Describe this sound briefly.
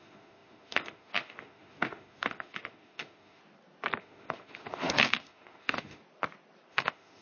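Rocks of a stone fire ring clacking and knocking together as they are lifted and set down by hand, in a string of sharp, irregular knocks.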